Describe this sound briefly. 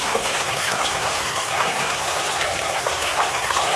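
Steady flowing water with many small sharp ticks in it, unbroken and even in level.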